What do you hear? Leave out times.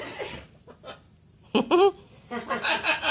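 Blue-and-gold macaw imitating human laughter in quick 'ha-ha-ha' pulses, in three bursts.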